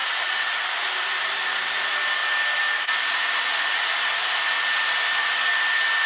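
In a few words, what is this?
woodworking machine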